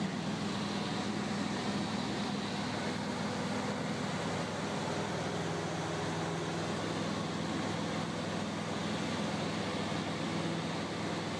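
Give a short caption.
Cabin noise of a Cessna 150 in cruise: the Continental O-200 four-cylinder engine and propeller drone steadily under a hiss of airflow.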